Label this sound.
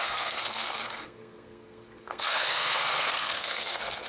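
power screwdriver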